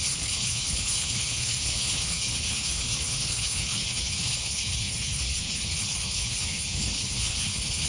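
Outdoor ambience on open grass: a steady hiss with an uneven low rumble underneath.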